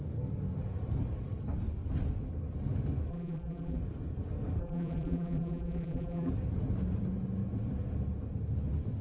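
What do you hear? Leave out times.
Mercedes-Benz Citaro O530 bus heard from inside while under way: its diesel engine and six-speed ZF Ecomat automatic gearbox give a steady low drone, with a few short knocks from the body.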